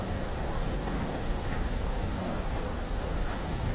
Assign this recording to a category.
Soundscapes > Nature